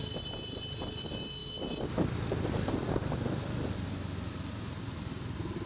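Motorbike engine running with road and wind noise, riding in traffic with a minibus close alongside. A few thin high tones sound over it for the first two seconds.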